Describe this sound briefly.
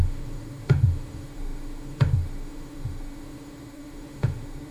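Steady electrical hum.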